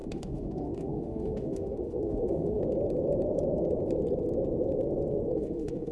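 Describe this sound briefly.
Wood fire crackling in a fireplace.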